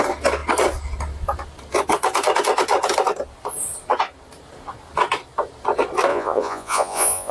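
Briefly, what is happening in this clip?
Epson L120 inkjet printer's mechanism cycling during a test run, in several bursts of rapid clicking and gear ratcheting from the carriage and paper-feed drive.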